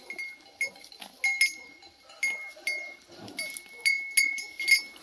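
A bell hanging from a cow's neck clanking irregularly, about two strikes a second, each ringing a clear high note.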